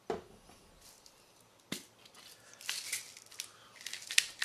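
Two light knocks, then from about three seconds in a hand spice mill grinding over a mug in quick repeated bursts.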